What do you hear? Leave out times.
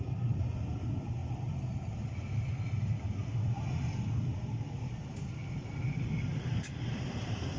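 A diesel-hauled passenger train passing close by: coaches roll past with steady wheel and rail noise.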